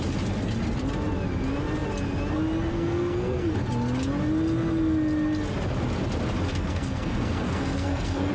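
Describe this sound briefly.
BMW E36 rally car's engine heard from inside the cabin at full stage pace, revving up and dropping in pitch at each gear change.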